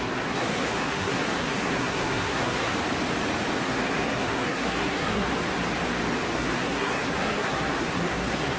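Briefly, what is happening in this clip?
Tunnel car wash running, with a steady, loud rush of water spraying over a car.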